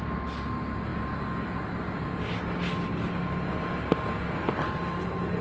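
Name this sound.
blow torch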